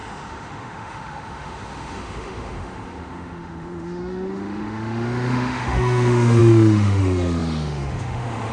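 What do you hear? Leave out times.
Road traffic: motor vehicles driving past, with a steady tyre and engine rumble.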